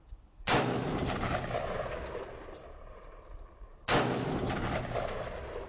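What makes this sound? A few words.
rifle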